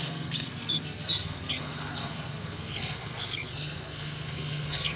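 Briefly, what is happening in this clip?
Ducklings peeping.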